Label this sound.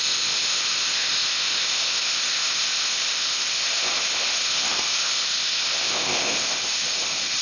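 plasma cutter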